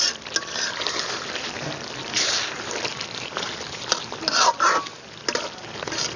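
Metal spatula scraping and stirring thick beef curry in a metal pot, over a steady sizzle of the meat frying down in its own separated oil. Several scrapes stand out, the loudest about two and a half and five seconds in.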